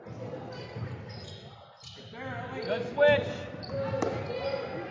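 A basketball bouncing on a hardwood gym floor during live play, echoing in a large gym, with indistinct voices calling out that are loudest about three seconds in.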